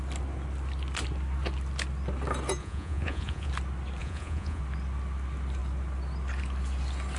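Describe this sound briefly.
A knife cutting raw beef tongue on a wet wooden chopping board, with scattered sharp knocks and clicks as the blade meets the board and the meat is handled.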